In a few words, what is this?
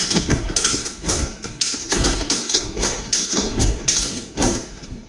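boat transom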